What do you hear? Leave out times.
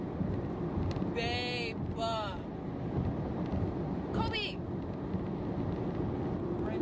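Steady road and engine rumble heard from inside the cabin of a moving car.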